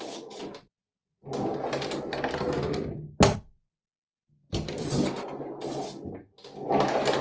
Sound effects > Objects / House appliances
A recording of a wooden, bathroom door being opened and closed in a Flat. Edited in RX11. Recorded using Zoom F3. Rode NTG4. Dual Mono.
bathroom, closing, door, Home, House, opening, sliding, wood